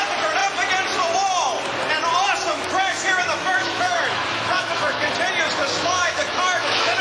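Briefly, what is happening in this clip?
Indistinct talking: voices run through without a break, but no words can be made out.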